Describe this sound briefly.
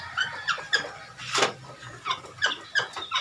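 Chickens clucking in short, repeated calls, among a few sharp clicks and knocks.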